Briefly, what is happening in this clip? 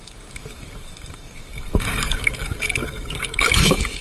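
Seawater sloshing, splashing and gurgling around a handheld camera as it dips in and out of the sea surface while swimming, in irregular loud bursts.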